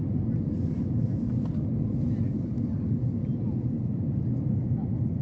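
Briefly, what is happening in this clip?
Steady, deep cabin noise of an airliner in flight, heard inside the cabin at a window seat over the wing: jet engine and airflow sound with an even rumble throughout.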